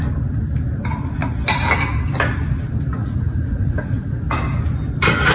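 A few light clicks and taps as minced garlic is scraped off a metal bench scraper over a frying pan, then a louder sharp clatter near the end.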